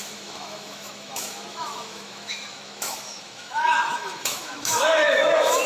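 A sepak takraw ball kicked back and forth in a rally: several sharp kicks about a second apart. Loud shouting voices come in about four seconds in and run to the end.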